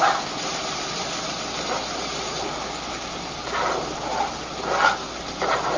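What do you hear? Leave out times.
Ground beef sizzling steadily in a skillet, with short scraping bursts several times as a knife pushes diced bell peppers and onion off a plastic cutting board into the hot pan.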